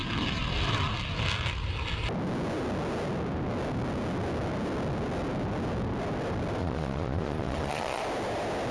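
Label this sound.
rocket launch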